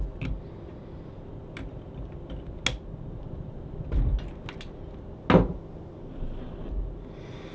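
Hand saddle stitching of a thick leather sheath: scattered light clicks and taps of steel pliers on the needles, with a sharp click about two and a half seconds in and a louder brief rasp of thread drawn through the leather a little past halfway. The stack is three layers of 4 mm leather with a welt, so the needles are pulled through with pliers.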